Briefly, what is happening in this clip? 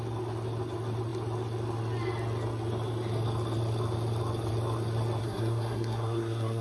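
Premier Wonder 1.5-litre tabletop wet grinder running, its stone rollers grinding batter in the rotating stainless steel drum: a steady motor hum under a grinding rumble.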